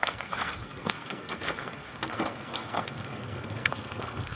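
Light rain: faint, scattered drops ticking and pattering at an irregular pace.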